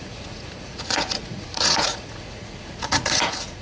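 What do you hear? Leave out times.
Kitchen knife dicing a peeled onion on a glass cutting board.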